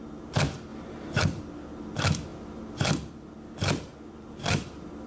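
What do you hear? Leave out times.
A heavy knife makes honekiri cuts across a pike conger (hamo) fillet, each stroke ending in a sharp tap on a wooden cutting board.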